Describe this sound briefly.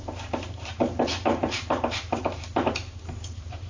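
A hand screwdriver drives a screw through a plastic foot piece into the pre-drilled hole of a wooden display case.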